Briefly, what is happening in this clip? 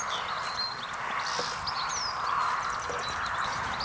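Horse grazing close by: tearing off and chewing grass, with small birds chirping and singing in the background.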